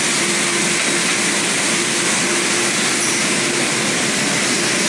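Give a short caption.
Rows of circular sock-knitting machines running together on a factory floor: a steady, dense whirring hiss with a low, even hum underneath.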